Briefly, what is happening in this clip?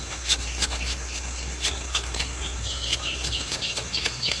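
Machete blade scraping the green skin off a thin, freshly cut plant stem in quick, light strokes, heard as many faint irregular clicks and scrapes. A steady insect drone runs behind it.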